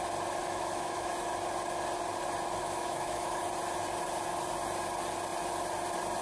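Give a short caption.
Steady hum of a running electric motor with an even hiss over it, unchanging in level or pitch throughout.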